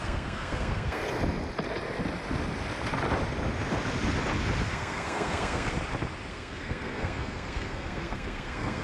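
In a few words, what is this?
river rapids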